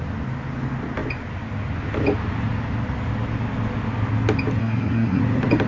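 A handful of short, spaced clicks as the stitch-selection buttons on a Pfaff Passport 2.0 computerized sewing machine's control panel are pressed, over a low steady hum.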